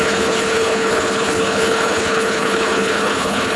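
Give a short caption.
Hydraulic excavator's engine and hydraulics running under load, heard from inside the cab, with a steady whine over a constant hum as the boom and bucket move sand.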